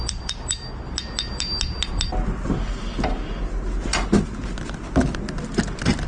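Metal clicking in two quick runs of sharp clicks, about five a second, each run carrying a high ringing note, followed by scattered softer knocks and handling sounds of tools and parts at a workbench.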